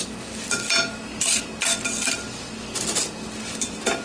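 Dry toasted bread slices set down one by one in a glass baking dish: several light knocks and clinks against the glass, the sharpest about a second in with a brief ring of the glass.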